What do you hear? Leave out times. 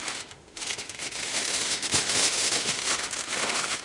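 Thick aluminium foil crinkling and crackling as it is folded and pressed tightly around a rack of ribs.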